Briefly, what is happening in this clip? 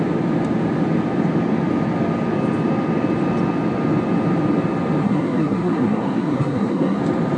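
Steady cabin drone of a jet airliner in flight, engine and airflow noise heard from a window seat, with a faint high steady whine running through it.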